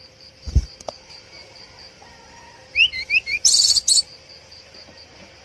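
A brown-chested jungle flycatcher gives four quick rising whistled notes about three seconds in, then breaks into a loud, harsh rattling burst lasting about half a second. A dull thump comes near a second in, and an insect pulses steadily in the background.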